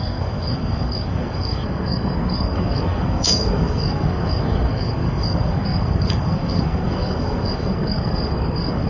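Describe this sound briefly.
Night ambience of crickets.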